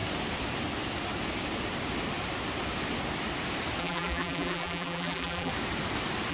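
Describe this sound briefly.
Waterfall pouring over sandstone ledges into a pool below, heard from right at its edge: a loud, steady rush of falling water.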